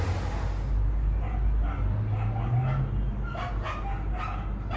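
Dogs barking in a quick run of short barks, roughly two a second, starting about half a second in after a steady hiss cuts off, over a low steady hum.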